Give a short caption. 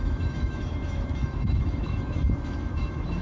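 Distant diesel freight locomotive horn, sounded in several long blasts as the train approaches, over a steady low rumble.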